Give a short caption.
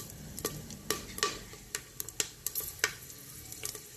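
Whole spices (bay leaves, cumin seeds, cardamom, black pepper, cloves, cinnamon) sizzling in hot oil and ghee in an aluminium pressure cooker, with irregular sharp pops and crackles as they splutter. This is the tempering stage: the crackling is the sign that the spices are done and the oil is ready for the onions.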